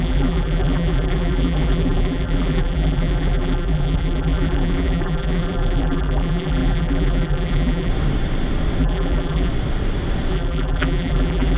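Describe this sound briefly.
Steady rushing flight-deck noise inside a Boeing 787-8 in flight on approach, heaviest in the low end, with no sudden sounds.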